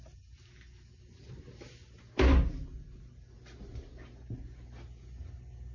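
A single loud thump about two seconds in, dying away over half a second, like a hatch or door shutting. Underneath, a faint steady low hum.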